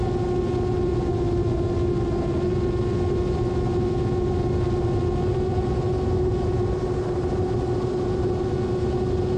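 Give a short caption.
Aircraft motor and propeller running at a steady cruise, heard from a camera on board, over a constant rush of air. Its tone holds one pitch with only slight wavers.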